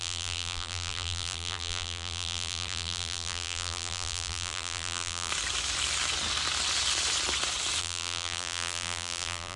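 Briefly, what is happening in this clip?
Meat frying in hot oil in a pan on a portable gas camp stove.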